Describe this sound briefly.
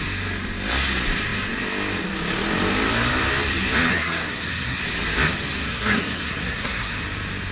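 Dirt bike engine running under the rider, its revs rising and falling as he rides through.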